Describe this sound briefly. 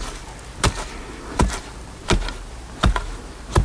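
A wooden stick tamping earth around a bamboo fence post.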